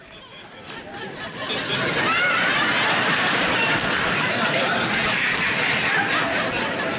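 Studio audience laughing, swelling about one and a half seconds in and going on as a loud, dense wash of many voices.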